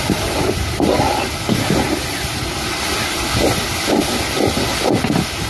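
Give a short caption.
Spiced onion mixture sizzling in a karai, with a spatula scraping and clicking against the pan as it is stirred.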